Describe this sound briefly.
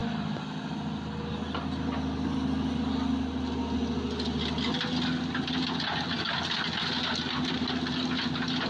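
Kobelco SK200 hydraulic excavator's diesel engine running and rising and falling under hydraulic load.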